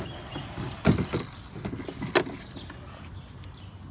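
Handling noise as fishing rods are moved about on a plastic kayak: rustling with two sharp knocks, about a second in and again about two and a half seconds in.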